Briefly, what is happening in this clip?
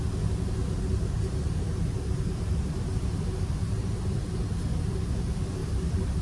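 Steady roar of a paint booth's ventilation airflow with a steady hum, mixed with the hiss of a spray gun as clear coat is sprayed onto a tailgate.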